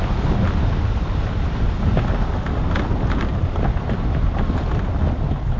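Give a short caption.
Car driving over a rough gravel track: a steady low rumble of engine and tyres, with frequent small knocks and rattles from the bumpy surface.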